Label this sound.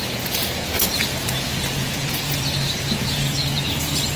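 birds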